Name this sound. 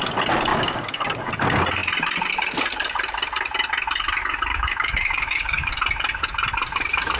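engine sound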